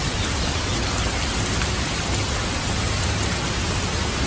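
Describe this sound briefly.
Heavy rain falling steadily: a dense, even hiss of many drops.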